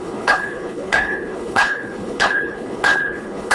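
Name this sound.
hammer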